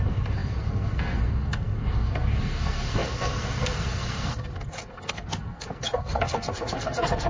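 A ratchet wrench clicking fast and evenly, about seven or eight clicks a second, as a nut on the waterjet's steering linkage is run down. It starts about two-thirds of the way in. Before that, a steady low machine hum with a few light metal clicks.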